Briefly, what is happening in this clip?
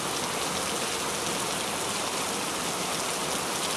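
Steady rain falling: an even hiss of many drops, with no let-up and no distinct single hits.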